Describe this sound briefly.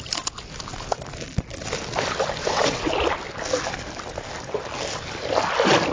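River water trickling.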